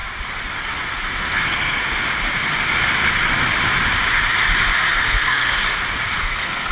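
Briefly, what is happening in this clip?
Skis on snow heard through a helmet-mounted GoPro.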